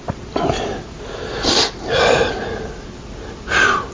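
A man breathing heavily: about four short, noisy breaths in and out, the loudest a sharp exhale about two seconds in.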